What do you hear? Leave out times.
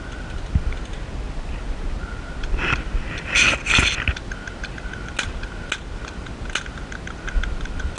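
Paintball marker shots.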